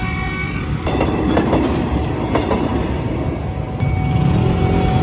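A train passing over a street level crossing, its wheels clacking over the rail joints for a couple of seconds, with a steady warning tone from the crossing signal. From about three and a half seconds in, the engines of waiting motorbikes and scooters grow louder as the traffic gets ready to cross.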